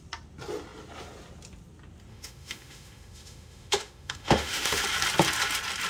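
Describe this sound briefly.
Dried-out worm-bin compost rubbed and worked across a wire-mesh sifter by a gloved hand: scattered crackles and rustles.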